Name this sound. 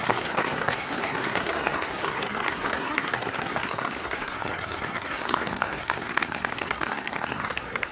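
applause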